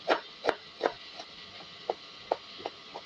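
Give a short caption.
Kitchen knife cutting carrot into matchstick strips on a plastic cutting board.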